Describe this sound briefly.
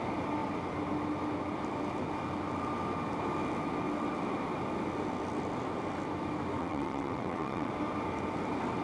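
Ferry's diesel engines and machinery droning steadily as it manoeuvres close in, with several held tones over the rumble.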